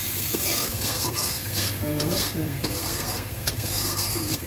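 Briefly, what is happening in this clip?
Anduli frying in oil in a steel karahi, sizzling steadily, while a metal spatula stirs through it and scrapes against the pan.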